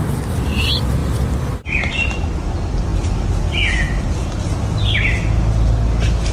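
A bird calling again and again, six short chirps that each slide downward in pitch, about one every second or so, over a steady low rumble.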